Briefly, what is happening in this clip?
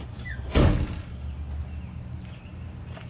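1988 Ford F700 dump truck's engine running steadily as the truck pulls up.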